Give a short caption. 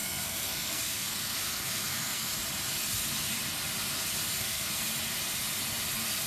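GWR small prairie tank locomotive 5541 standing with its safety valves blowing off: a loud, steady hiss of escaping steam.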